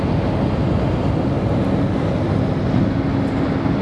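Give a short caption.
Steady road noise inside a car's cabin at highway speed: an even, low rumble of tyres and wind.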